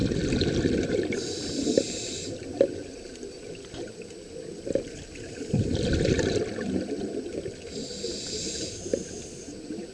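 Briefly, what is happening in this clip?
Scuba diver breathing through a regulator underwater: about four slow breaths, each a burst of exhaled bubbles with the hiss of the regulator.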